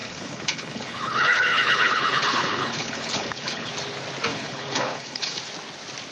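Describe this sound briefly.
A horse whinnying.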